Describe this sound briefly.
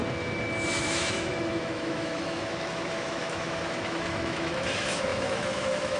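Bus running, its engine tones shifting steadily.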